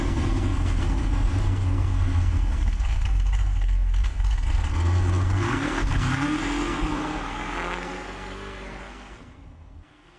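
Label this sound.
car engine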